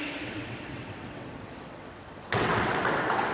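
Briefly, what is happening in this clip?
Table tennis rally.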